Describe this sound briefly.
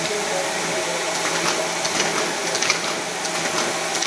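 Paper leaflet folding machine with a cross-folder running in production, folding sheets at about 5000 an hour. It gives a steady mechanical whir with a dense, uneven patter of short clicks.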